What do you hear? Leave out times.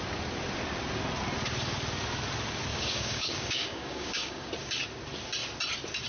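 A metal spatula scraping and clanking rapidly against a steel wok as fried rice with egg and greens is stir-fried, over steady sizzling.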